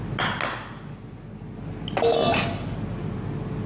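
Kitchenware being handled on a table: two light clinks, then about two seconds in a louder metallic clatter with a brief ring, as a stainless steel mixing bowl is moved and set down.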